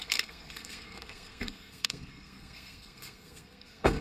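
Scattered light clicks and knocks, then a heavy thump about four seconds in as a Maruti Alto 800's door is shut.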